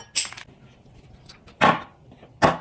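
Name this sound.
handsaw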